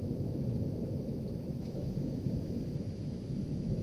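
Rolling thunder from a thunderstorm, a continuous low rumble that swells a little near the end.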